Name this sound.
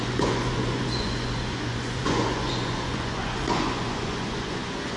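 tennis rally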